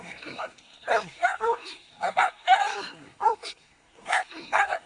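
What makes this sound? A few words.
dog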